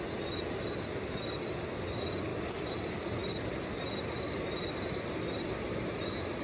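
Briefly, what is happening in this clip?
Steady rushing of river water.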